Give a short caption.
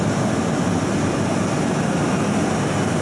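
E6 series Komachi shinkansen pulling away and accelerating out along the platform, its running noise slowly fading as it recedes.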